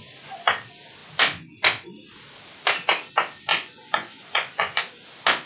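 Chalk writing on a chalkboard: a string of faint, short, irregular taps and ticks as the chalk strikes and drags across the board.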